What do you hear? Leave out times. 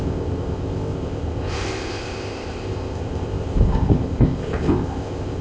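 Tobu 10000-series electric train's motor car pulling away from a station.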